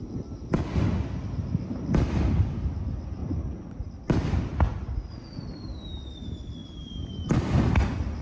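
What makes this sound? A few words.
fireworks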